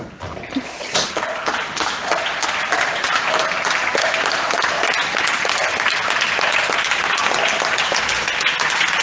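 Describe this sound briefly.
Audience applause: many hands clapping densely and steadily.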